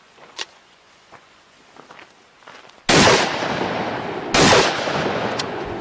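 Two shotgun shots about a second and a half apart, each followed by a long echoing tail. A couple of light clicks from the break-action shotgun being loaded and closed come before them.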